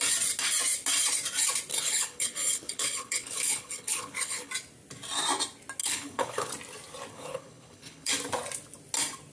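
A metal spatula stirring a thin, watery mutton and potato curry in an open pressure cooker, scraping and clinking against the pot in irregular strokes, with a few sharper knocks in the last few seconds.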